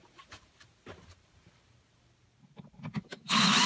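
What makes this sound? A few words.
drill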